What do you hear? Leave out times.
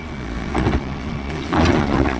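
Dennis Elite 6 refuse truck's engine running steadily while its Terberg rear bin lift works.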